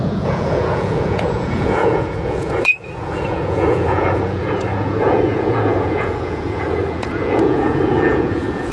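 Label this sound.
baseball bat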